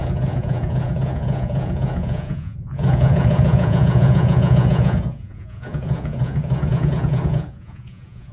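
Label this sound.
sewing machine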